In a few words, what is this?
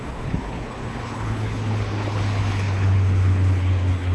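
traffic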